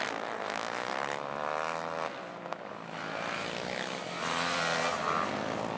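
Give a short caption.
Several motorcycle engines revving through the gears while racing on an ice track, their pitch rising and falling continually as the bikes accelerate out of turns and back off into them.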